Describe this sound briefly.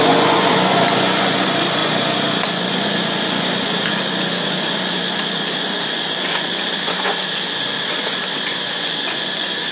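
Steady high-pitched insect chorus drone, holding two constant pitches.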